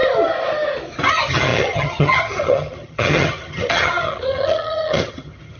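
Young children's high-pitched voices without clear words, with several sharp knocks in the second half.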